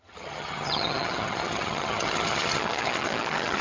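Outdoor background noise, a steady hiss, fading in and slowly growing louder, with a brief high bird chirp about a second in.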